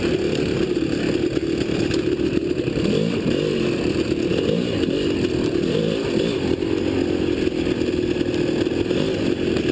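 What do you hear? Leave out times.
Dirt bike engine running and revving up and down as the bike climbs a rocky trail, with scattered knocks and clatter from the bike over the rocks.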